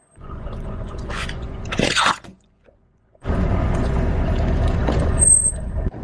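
Car tyre rolling over a glitter ball filled with water beads, giving two short crunching squishes of the ball and beads about one and a half and two seconds in. After a brief silence comes steady low rumble from the rolling car, with a louder short burst about five and a half seconds in.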